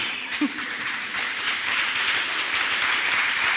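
Audience applauding, a dense steady clapping that starts abruptly.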